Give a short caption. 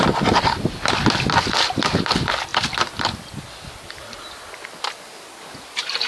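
Water sloshing and pouring as gold-panning concentrate is washed from a large black plastic pan into a smaller green plastic pan.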